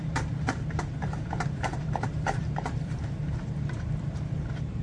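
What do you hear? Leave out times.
Wire whisk beating a marinade in a plastic mixing bowl.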